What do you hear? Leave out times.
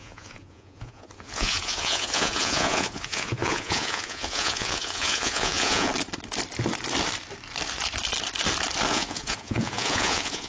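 Trading-card box and foil card packs being handled and torn open.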